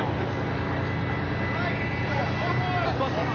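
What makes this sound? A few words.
crowd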